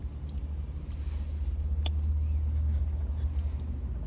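Low steady rumble of a car heard from inside the cabin, swelling a little in the middle, with a faint click about two seconds in.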